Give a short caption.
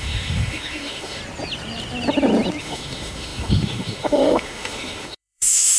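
A hen clucking low and irregularly while her chicks peep in many short high calls.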